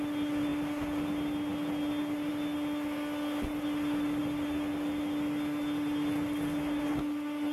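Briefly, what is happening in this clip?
Makita CL108FD 10.8 V cordless stick vacuum running steadily, a constant motor whine over the rush of air, with a few clicks as the nozzle sweeps the wooden floor.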